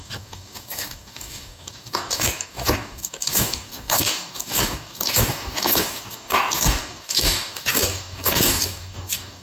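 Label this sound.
slime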